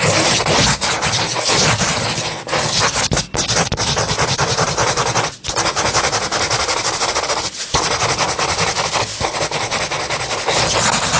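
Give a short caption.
Copic marker nibs rubbing and scratching across paper in continuous strokes, broken by frequent sudden brief gaps.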